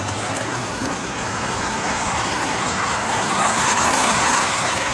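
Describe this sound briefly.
Road traffic: a car passes close by.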